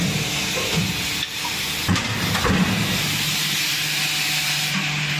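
Deep-draw press line running: a steady machine hum under a constant hiss, with a few sharp metallic knocks in the first three seconds as the press and its automated loader work.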